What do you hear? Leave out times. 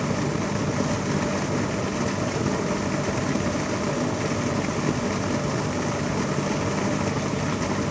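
A steady engine-like hum running unchanged under a constant hiss.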